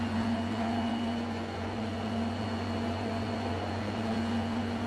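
A steady low mechanical hum under an even hiss, unchanging throughout.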